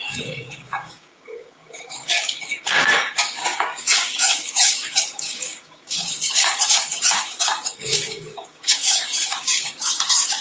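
Metal spoon scraping and clinking against a stainless steel bowl while gram flour is stirred with water into a thin batter: quick, irregular scrapes and taps, with a sharper clink about three seconds in and two short pauses.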